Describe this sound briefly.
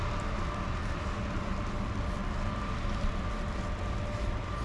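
Steady low vehicle rumble with a faint high whine that comes and goes.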